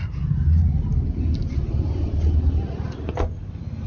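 Rustling and handling noise on a clip-on microphone as a man climbs out of a car's back seat, over a steady low rumble, with a sharp click about three and a half seconds in.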